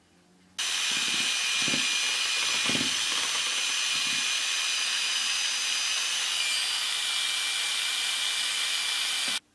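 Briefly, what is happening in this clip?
Power drill with a mixing rod spinning in a pot of linseed oil paint.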